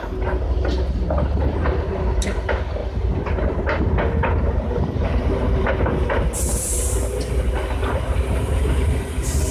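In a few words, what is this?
military vehicle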